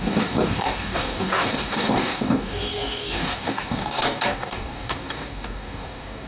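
Hard plastic blocks of a stackable Tetris LED lamp clicking and knocking as they are lifted off and fitted together by hand; a run of sharp clicks that dies away about four and a half seconds in.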